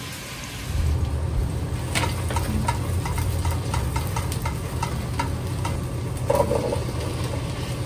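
Meat and onions frying in a stainless steel pot, stirred with a spatula that taps and scrapes against the pot many times, over a low steady hum. Near the end chopped carrots and sweet potato are tipped into the pot.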